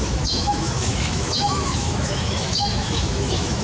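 A bird calling over and over, a short high chirp repeating about once a second, over a steady background hum.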